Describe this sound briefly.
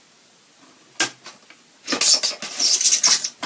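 A kitten's claws scratching and scrabbling on a wooden shelf unit as it climbs, in several bursts of quick scratches with short pauses between.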